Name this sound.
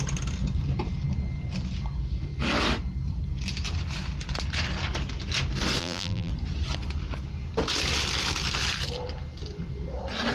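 spray paint can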